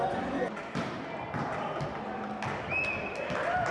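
Sports-hall ambience: people's voices chattering and a ball knocking several times as it is hit and bounces on the hall floor.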